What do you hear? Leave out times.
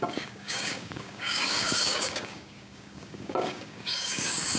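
Small hammer tapping a Japanese hand plane (kanna) to set its blade: single sharp knocks.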